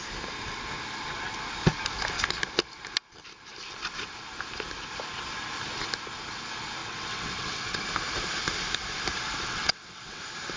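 Rushing wind and spray noise from a rigid-hull inflatable boat running fast, peppered with frequent sharp crackles and pops of wind buffeting the microphone. The noise drops out abruptly twice.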